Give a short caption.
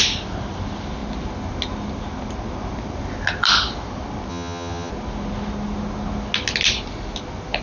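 Spring-loaded cookie scoop clicking as its trigger is squeezed to release portions of brownie dough.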